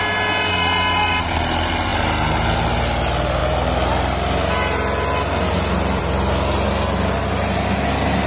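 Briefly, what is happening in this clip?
Diesel engines of a Mahindra Arjun 605 and a New Holland tractor running hard under load as they pull a heavily loaded sugarcane trolley together.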